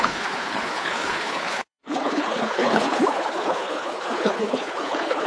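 River water running over a stony bed: a steady babbling wash. It cuts out for a moment about one and a half seconds in, then carries on.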